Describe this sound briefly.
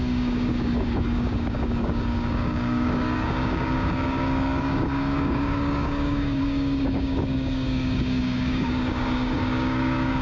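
A car driving at a steady speed: a constant engine hum that drifts slightly up and down in pitch, over continuous road and wind noise.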